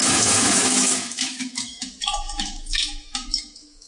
Sound effects > Objects / House appliances
Shower Turning On / Off
Turning my shower on and off. Recorded on Zoom H6 and Rode Audio Technica Shotgun Mic. I attempted to fix the background noise using Adobe Audition, which is why it sounds like its missing some frequencies.
Water, Bath, Dripping, Tap, drain, Bathroom, Shower